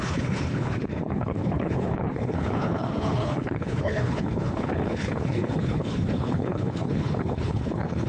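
Steady rush of wind buffeting the microphone while riding along in a moving vehicle, with the vehicle's running noise underneath.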